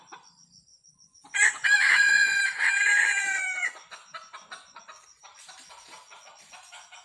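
A red junglefowl (labuyo) rooster crows once, about one and a half seconds in, one loud call of a little over two seconds that dips slightly in pitch at the end. A shorter, fainter call comes near the end, over soft rapid clicking and a thin, steady high whine.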